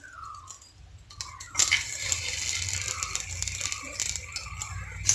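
Hot oil sizzling faintly in a nonstick pan as rice-flour-coated mackerel fillets are laid in. The sizzle starts about one and a half seconds in and surges louder near the end as another piece goes into the oil.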